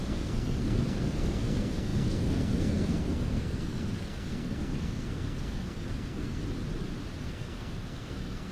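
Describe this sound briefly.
Heavy rain falling steadily.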